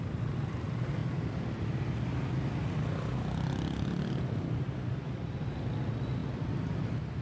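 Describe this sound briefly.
Street traffic, mostly motor scooters and cars passing close by in a steady low rumble.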